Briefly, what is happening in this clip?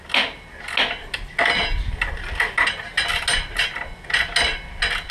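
Metal hand tools clicking, clinking and ratcheting at a motorcycle's front wheel and fork during a front tyre change.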